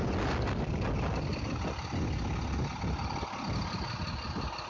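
Public transit bus engine idling, a loud steady low rumble.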